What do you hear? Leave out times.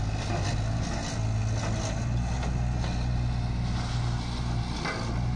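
Bobcat 643 skid steer loader's diesel engine running as the machine drives and turns, its engine speed rising and falling several times.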